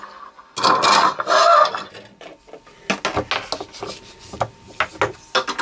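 Handling noise from the repaired coax cable and bench: a rubbing scrape lasting about a second, then a scatter of light clicks and taps as the cable is picked up and moved about.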